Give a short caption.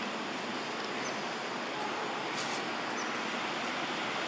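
Steady outdoor forest ambience.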